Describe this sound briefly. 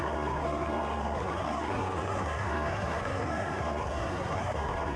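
Steady droning hum over heavy wind rumble on the microphone during flight.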